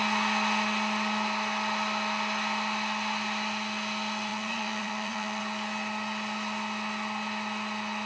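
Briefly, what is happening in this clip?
Heat gun on its low setting running steadily, a fan-motor whine over an airy hiss.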